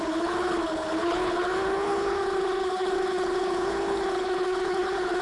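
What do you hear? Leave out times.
Racing quadcopter's SS2204 2300Kv brushless motors spinning HQ 5x4 propellers on a 4S battery: a steady whine that wavers in pitch as the throttle shifts.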